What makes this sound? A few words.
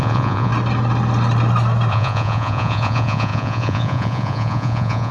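heavy machinery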